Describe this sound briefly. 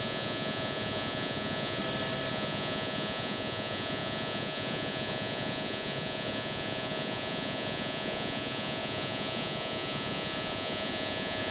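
Helicopter in flight, heard from inside the cabin: a steady high whine with several held tones over a low engine and rotor drone, unchanging throughout.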